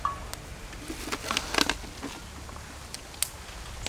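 Small twig fire between bricks, with scattered sharp crackles and clicks as sticks are fed and arranged in it; a quick cluster of snaps a little after a second in.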